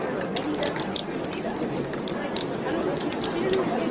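Aerosol spray-paint can hissing in a series of short bursts, with people talking in the background.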